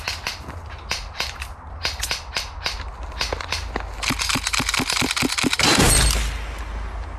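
Footsteps crunching on dry straw, then a rapid string of sharp airsoft gunshots about halfway through, ending in a short rushing burst of noise.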